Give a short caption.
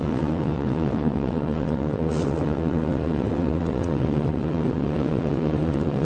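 Car engine and road noise heard from inside the cabin while driving, a steady drone.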